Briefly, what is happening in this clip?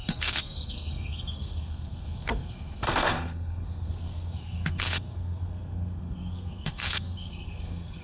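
Small rubber tyres and plastic wheel hubs of a toy model tractor being handled and fitted, giving about ten sharp clicks and knocks, several in close pairs. A steady low hum and faint bird chirps run underneath.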